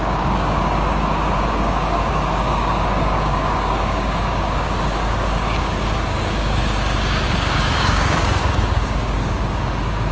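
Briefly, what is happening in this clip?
Road traffic.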